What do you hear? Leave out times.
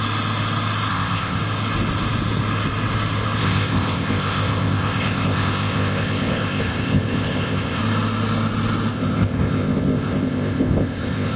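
John Deere 7800 tractor's six-cylinder turbo diesel running steadily under load while pulling a Lemken Smaragd 9 stubble cultivator.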